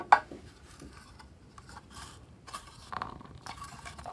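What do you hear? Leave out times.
Thin metal tool scraping and picking eyeshadow powder out of the pans of a plastic makeup palette.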